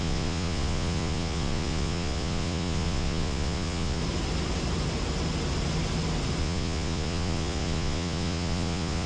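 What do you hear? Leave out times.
Helicopter in flight: loud, steady rotor and engine noise with a thin high whine over it.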